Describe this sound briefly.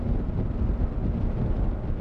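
Yamaha MT-15's single-cylinder engine running on the move.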